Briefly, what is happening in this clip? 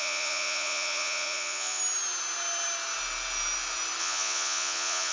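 Handheld rotary tool running steadily as a small abrasive point grinds the knife's steel.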